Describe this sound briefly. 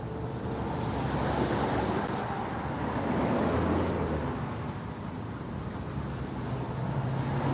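Road traffic.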